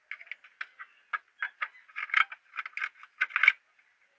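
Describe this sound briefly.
Irregular plastic clicks and taps from an old PC speaker's plastic housing being handled and its perforated metal grille pried off.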